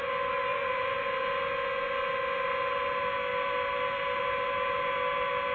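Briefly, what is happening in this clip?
Multirotor drone's motors and propellers humming steadily at an even pitch, picked up by the camera on the drone itself as it flies slowly.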